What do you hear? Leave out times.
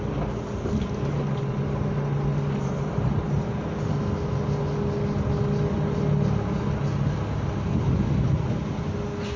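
Diesel engine of a coach bus running steadily at low speed as the bus reverses slowly.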